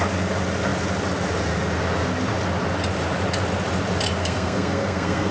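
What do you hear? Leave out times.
CAT 390D LME hydraulic excavator's C18 diesel engine running steadily under load as its bucket digs into a rock pile, with rock scraping and falling.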